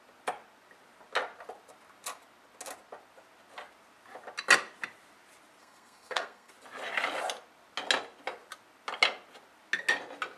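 Hard 3D-printed plastic featherboard parts and a hand screwdriver being handled on a wooden workbench: a string of sharp clicks and knocks as pieces are picked up, turned and set down, with a short scraping rub about seven seconds in.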